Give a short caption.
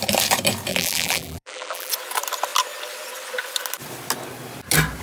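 Hands pressing and crumbling a crumbly green tofu-dregs slime, with dense crackling and crunching.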